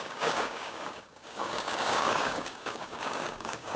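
Plastic bubble wrap crinkling and rustling as it is handled and pulled aside, in uneven surges.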